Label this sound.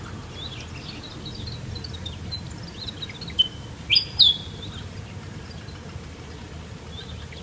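bird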